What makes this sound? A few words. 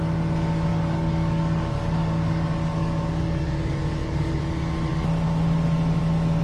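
engine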